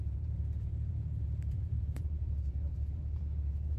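Steady low rumble of a moving coach's engine and road noise heard from inside the cabin, with one light click about two seconds in.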